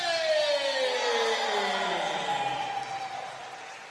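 A siren-like wail that falls slowly in pitch over about three seconds and fades away.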